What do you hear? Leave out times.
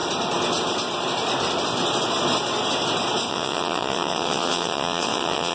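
SEPTA electric locomotive at close range, giving a steady, loud rushing noise with no clear pitch or rhythm.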